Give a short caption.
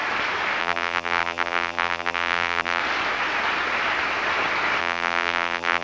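Audience applauding steadily, a dense even clapping that holds without a break.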